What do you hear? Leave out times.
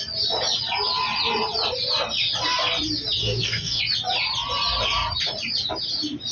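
Backyard chickens clucking over a constant rapid high chirping.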